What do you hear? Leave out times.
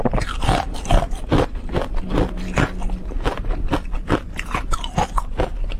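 Thin ice being bitten and chewed close to a clip-on microphone: continuous dense crunching and crackling.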